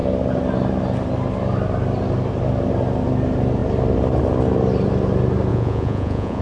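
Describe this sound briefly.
Outdoor city-park background: a steady low engine-like hum under faint distant voices.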